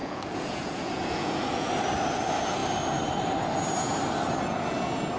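Electric ducted-fan RC jet (70mm fan driven by an inrunner motor) flying past: a high fan whine that climbs steadily in pitch over a rushing air sound, both growing louder through the middle.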